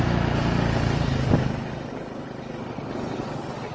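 Motorbike engine running with road and wind noise. About one and a half seconds in there is a single knock, and after it the engine note drops away, leaving a quieter rush of road and wind.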